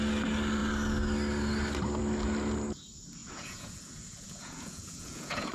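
A boat motor running steadily, cutting off abruptly about three seconds in. Faint insects chirp under it and carry on in the quieter stretch after.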